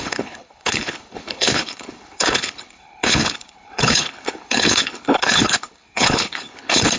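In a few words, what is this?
pick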